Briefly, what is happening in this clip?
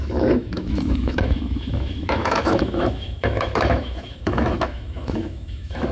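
Plastic toy parts being handled: hollow plastic toy wheels pulled off metal axles and set down on a plastic table, with irregular clicks and clattering knocks.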